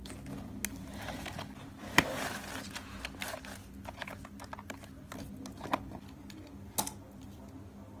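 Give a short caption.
Handling noises: rustling and crinkling with scattered light knocks and clicks as a plastic basket of toiletry bottles is slid out and a crocheted tablecloth is moved about. A steady low hum runs underneath.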